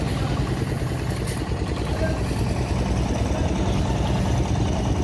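Diesel truck engine idling steadily, a low, even rumble.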